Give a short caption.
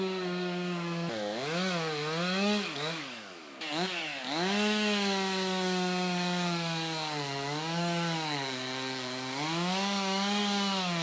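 Chainsaw making a row of equal-depth plunge cuts into a fir log. The engine pitch drops each time the bar sinks into the wood under load and rises again as it comes free, over and over, with a few abrupt breaks.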